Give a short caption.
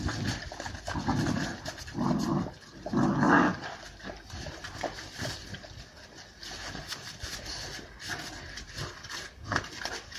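Two Central Asian Shepherd puppies fighting.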